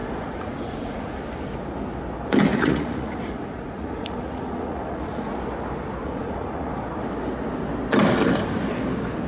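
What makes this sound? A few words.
tear gas launcher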